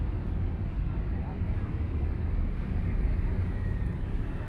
中山區圓山里, Taipei City - MRT train sounds
MRT train sounds, Aircraft flying through, Traffic Sound